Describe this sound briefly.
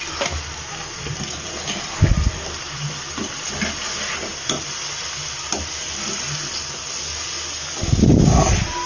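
Broccoli and potatoes sizzling in a steel kadai while a metal spatula stirs and scrapes them, with clinks against the pan and a couple of dull knocks.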